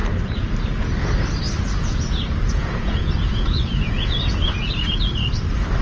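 A bird singing: scattered high chirps, then a long warbling phrase starting about two and a half seconds in, over a steady low rumble of outdoor background noise.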